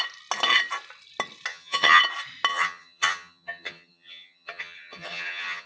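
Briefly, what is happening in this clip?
Metal spoon scraping and knocking against a metal frying pan, a quick run of sharp ringing clinks, as a tadka of oil, red chillies and garlic is emptied into the daal.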